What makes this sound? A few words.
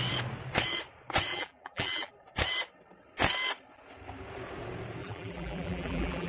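power driver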